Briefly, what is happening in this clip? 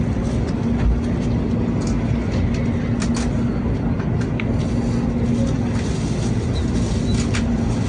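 Steady hum and hiss inside a Shinkansen N700A passenger car standing at the platform.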